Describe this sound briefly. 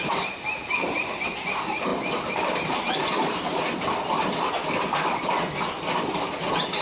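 Animal sounds in a cattle pen over a steady, busy background noise.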